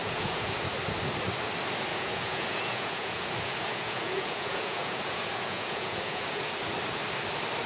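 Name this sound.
rapids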